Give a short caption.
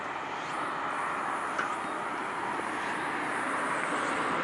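Road traffic.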